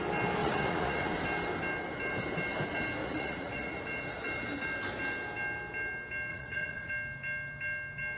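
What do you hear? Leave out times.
Amtrak passenger train's Siemens Charger locomotive sounding a series of horn blasts.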